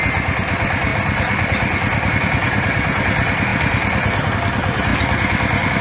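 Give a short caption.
Small stationary engine powering a water-well drilling rig, running steadily.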